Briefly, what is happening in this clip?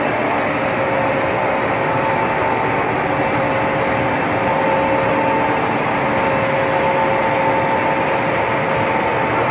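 Textile finishing machinery running with a steady mechanical noise and a couple of constant whining tones held throughout.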